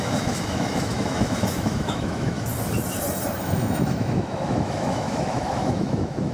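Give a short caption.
Container wagons of an intermodal freight train rolling past at close range: a loud, steady rolling noise of steel wheels on the rails.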